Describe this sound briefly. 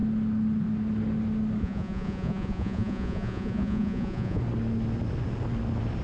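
Fishing boat's outboard motor running steadily while under way, a low drone that wavers slightly in pitch, with wind on the microphone.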